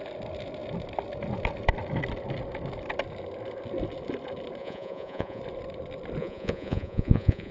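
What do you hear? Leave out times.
Underwater sound picked up inside a GoPro Hero 2's waterproof housing as it is hauled up on a fishing line: a steady hum, slowly falling in pitch, with a few sharp knocks.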